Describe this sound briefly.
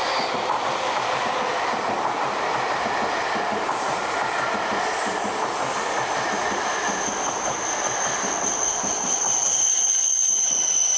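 E5 series Shinkansen train pulling into the station.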